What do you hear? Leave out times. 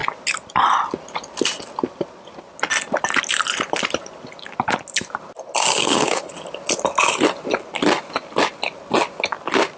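Close-miked eating: crisp crunching and chewing of a deep-fried spring roll, many short crackling crunches throughout.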